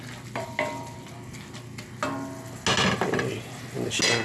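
Sliced onions sizzling in a cast-iron skillet while a wooden spatula stirs and scrapes them. The hiss is steady, broken by several sharp scrapes, the loudest just before the end. It is the alcohol cooking off in the reduction stage as the pan dries out.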